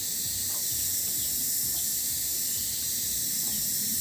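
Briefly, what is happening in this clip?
Steady high hiss of outdoor ambience among trees that swells and eases slowly.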